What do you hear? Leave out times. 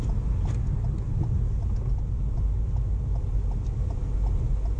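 Steady low rumble of engine and road noise inside a moving car's cabin.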